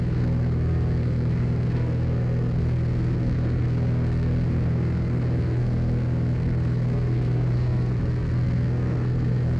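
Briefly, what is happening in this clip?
Zlin Z 42's inverted six-cylinder Avia engine and propeller running steadily at cruise power, heard from inside the cockpit as a loud, even drone with a strong low hum.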